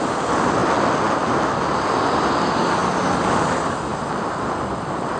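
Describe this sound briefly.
Wind and road noise from a moving bicycle, heard as a steady rushing hiss.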